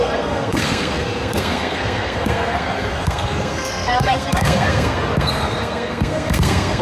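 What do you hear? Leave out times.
Volleyball being played on an indoor court: a run of sharp hits and bounces of the ball, short high squeaks of sneakers on the floor, and players calling out.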